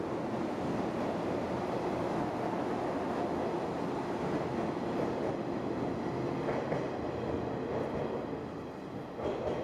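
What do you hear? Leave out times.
JNR 103 series electric train pulling out and accelerating past.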